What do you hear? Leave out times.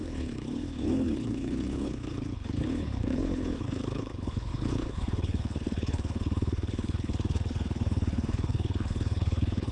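Sherco 300 SEF single-cylinder four-stroke dirt bike engine running under load on a trail, its revs rising and falling with the throttle, with occasional knocks.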